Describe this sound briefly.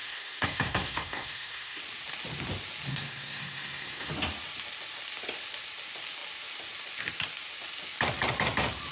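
Vegetables sizzling in a hot nonstick wok as they are stir-fried with a wooden spoon.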